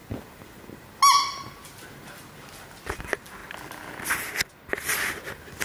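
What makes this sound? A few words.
dog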